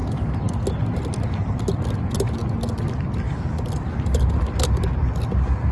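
Footsteps on a concrete sidewalk, a steady run of light clicks about two or three a second, over a low rumble of wind and traffic.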